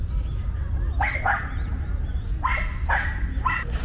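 A dog barking: five short barks, two about a second in, two near the three-second mark and one more shortly after.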